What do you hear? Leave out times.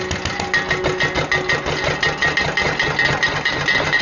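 Antique International Harvester 1½–2½ HP single-cylinder gasoline flywheel engine running steadily.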